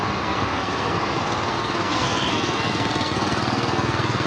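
A motor engine running steadily with a fast low pulse, growing a little louder about two seconds in, over steady outdoor background noise.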